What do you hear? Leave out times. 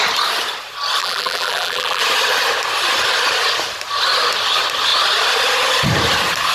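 Small electric RC car with a 390 motor driving and jumping, its motor, gears and tyres making a steady whirring hiss.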